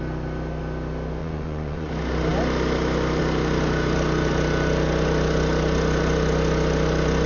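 Champion 3400-watt dual-fuel generator running on propane, a steady engine hum. A little over one and a half seconds in it grows louder and stays louder as it takes up the load of the power station charging at about 1200 watts.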